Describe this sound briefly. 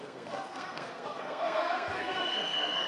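Arena crowd talking and shouting throughout, with three short blasts of a referee's whistle.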